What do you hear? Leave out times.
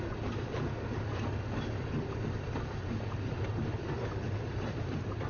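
Train running on the rails, rumbling and clattering.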